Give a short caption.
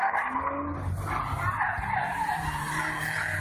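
BMW 3 Series drifting: tyres squealing almost without a break while the engine revs rise and fall several times.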